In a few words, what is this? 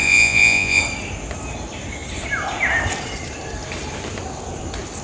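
insect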